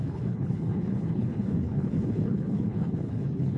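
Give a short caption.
Car driving in slow city traffic, heard from inside the cabin: steady engine and road rumble.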